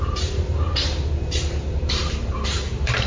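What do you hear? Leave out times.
Puppy whining.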